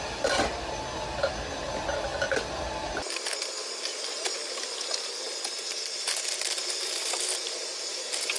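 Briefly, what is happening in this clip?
Plastic zip bags crinkling and rustling while plastic baby bottles and caps are handled and unpacked, with sharp clicks and knocks as bottles touch each other.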